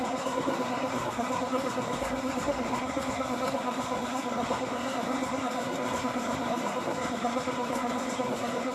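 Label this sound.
starter motor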